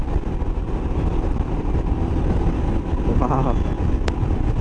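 Royal Enfield Himalayan's single-cylinder engine running at highway cruising speed under a steady rush of wind noise on the camera microphone. A brief bit of voice comes about three and a half seconds in, and a single sharp click a little after four seconds.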